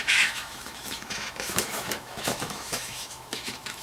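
Photobook pages being turned and handled: a soft paper swish near the start, then a run of light clicks and rustles.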